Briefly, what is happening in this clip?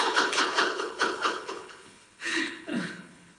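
Laughter in a few bursts of chuckling.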